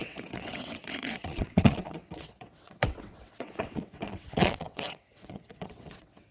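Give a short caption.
Irregular thuds, knocks and scrapes of handling as a puzzle box is picked up and opened, with several sharp knocks spread through.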